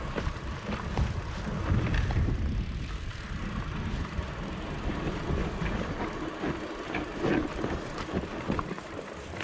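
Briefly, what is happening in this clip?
Propain Ekano e-mountain bike ridden over a rough trail: tyres rolling and wind rumbling on the microphone, with repeated sharp clatters of chain and frame over bumps.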